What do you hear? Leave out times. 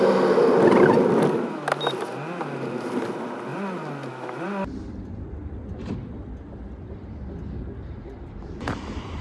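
Petrol pump dispensing fuel into a car, a steady low hum.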